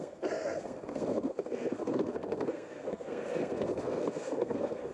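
Gravel bike rolling fast down a stony dirt track: tyres crunching over loose stones and the bike rattling, with wind buffeting the microphone.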